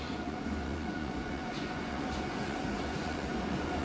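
Berlin U-Bahn train running into an underground station and along the platform: a steady rumble of wheels on the rails with a thin steady whine above it.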